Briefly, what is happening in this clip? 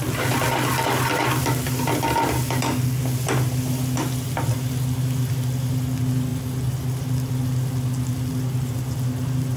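Grated onions, peppers and chillies frying in mustard oil in a metal frying pan, a steady sizzle over a constant low hum.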